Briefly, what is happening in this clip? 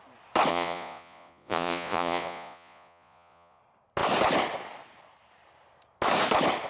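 Semi-automatic pistol fired one shot at a time, about a dozen sharp shots in all, each with a short echo.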